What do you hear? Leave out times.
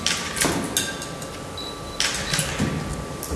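Scattered knocks, clinks and rustles as an army flask is handled, lifted and tipped over a wooden table.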